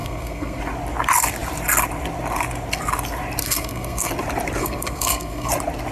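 Someone bites sharply into crunchy chips about a second in, then keeps chewing with irregular, softer crunches.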